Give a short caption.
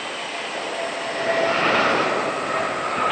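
Jet airliner's engines growing steadily louder as it passes close by.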